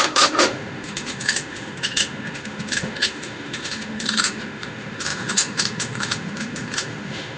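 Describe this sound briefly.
Small metal wastegate parts clicking and clinking against each other as they are handled.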